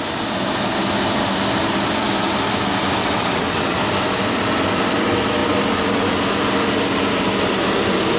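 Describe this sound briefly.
CityCat 5000 compact street sweeper working: its engine and suction fan running steadily with a strong high hiss as the brushes sweep the paving.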